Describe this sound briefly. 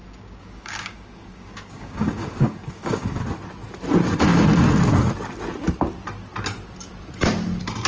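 Handling sounds of slime-making materials: irregular crinkles, squishes and rustles, with two longer rustling swells and a couple of sharp clicks.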